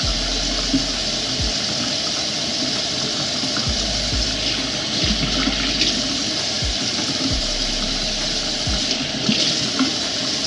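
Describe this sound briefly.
Water running steadily from a kitchen faucet into a sink, splashing over hair and hands as dreadlocks are wetted, with light scattered ticks.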